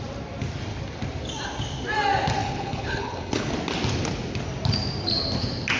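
Basketballs bouncing on a hard gym floor, with a few sharp thuds in the second half, and children's voices calling out.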